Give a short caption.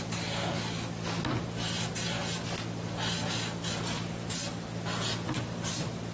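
Felt-tip marker writing on paper: faint short strokes.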